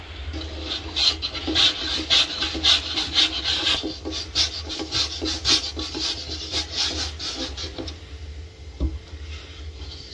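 Hands rolling and pressing a small piece of shekerbura dough on a wooden board, a quick run of soft rubbing strokes that dies away about eight seconds in.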